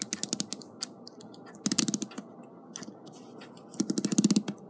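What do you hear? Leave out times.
Westclox America clock movement being wound by its key: four short bursts of rapid ratchet clicks, one for each turn of the key, as the mainspring is wound up.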